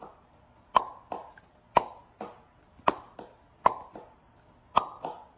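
A series of sharp pops or clicks, a louder one about once a second and often a softer one just after it, each with a brief ring.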